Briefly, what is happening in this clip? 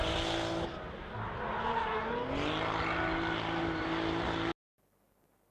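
Drift car's engine revving hard, its pitch sweeping up and down again and again as it slides, with tyre squeal.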